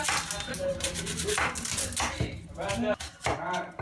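Chef's knife chopping on a bamboo cutting board: four sharp knocks of the blade on the wood at an uneven pace, the first the loudest.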